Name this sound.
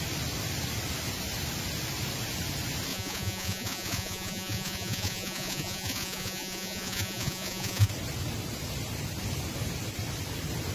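rain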